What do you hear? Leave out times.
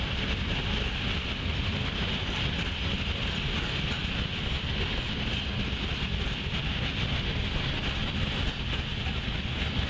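Long freight train of high-sided open wagons rolling past: a steady rumble and rush of wheels on rails.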